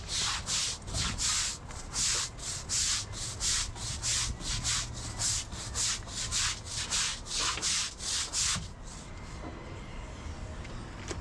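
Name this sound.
deck brush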